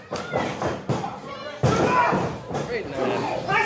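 Thuds of wrestlers' bodies and limbs hitting the wrestling ring mat, with a loud thump a little under two seconds in. Voices shout over it.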